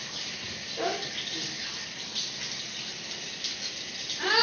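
Water running steadily from a kitchen tap into a sink, splashing over a small child's hands as he is washed. A brief high child's voice sounds near the end.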